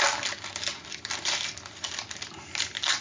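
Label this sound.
foil wrapper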